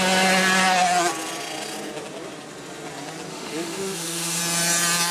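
50cc two-stroke minicross motorcycle engine running at high revs as it passes close by, fading after about a second and a half. Near the end another bike's engine grows louder as it approaches.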